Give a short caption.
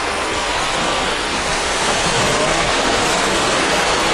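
Ocean surf washing onto a sandy beach.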